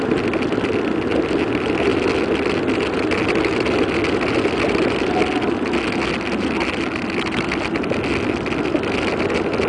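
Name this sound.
wind noise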